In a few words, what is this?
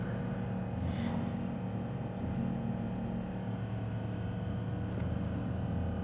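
background hum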